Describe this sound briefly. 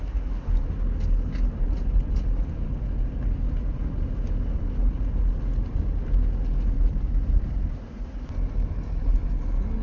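A car driving along a road, with a steady low rumble of engine and road noise heard from inside the moving vehicle.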